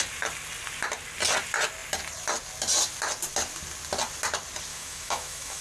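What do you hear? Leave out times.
Chopped onion and garlic sizzling steadily in hot oil in a metal wok while being sautéed toward golden brown.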